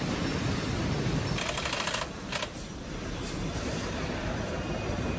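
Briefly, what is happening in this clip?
Steady background noise of a tractor assembly plant floor.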